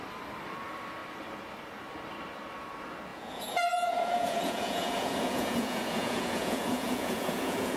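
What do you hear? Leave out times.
Alstom AGV high-speed train passing through a station.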